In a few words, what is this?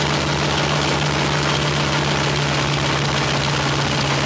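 aircraft engine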